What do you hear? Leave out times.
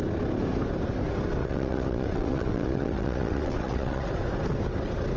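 Dirt bike engine running while the bike is ridden, its level holding steady.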